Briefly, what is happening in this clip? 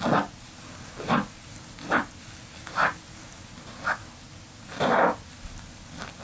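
Small scissors picking out basting stitches from a quilted fabric piece.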